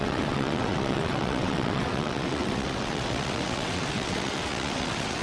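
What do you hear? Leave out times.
Whitewater river rushing through rapids over boulders.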